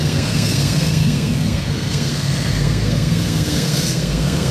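Car engine and road noise heard from inside the cabin: a steady low hum.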